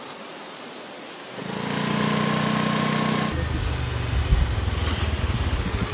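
Motor scooter engine: a steady hum comes in as it rides up, then about halfway through it turns into a close, rapid low putter as the scooter slows and idles.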